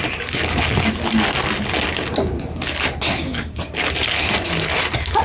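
Packaging crinkling and tearing as it is handled, in irregular rustles with a few sharper crackles.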